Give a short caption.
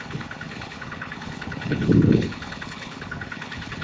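Kubota RT140 two-wheel tractor's single-cylinder diesel engine running steadily as it pulls a trailer loaded with straw bales.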